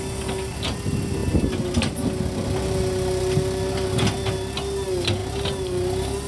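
JCB 3DX backhoe loader's diesel engine running under load with a steady hum as the backhoe bucket digs into stony soil. Scattered knocks and scrapes of stones and soil against the bucket.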